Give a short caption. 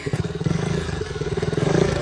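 KTM motorcycle engine running with a rapid, even firing pulse and being revved harder, growing louder, while the bike is stuck in deep sand.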